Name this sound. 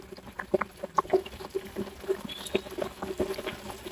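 frying pork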